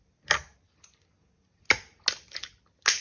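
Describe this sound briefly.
Hands squeezing and pressing slime, making irregular sharp pops and crackles, sparse at times and coming in quick clusters at others.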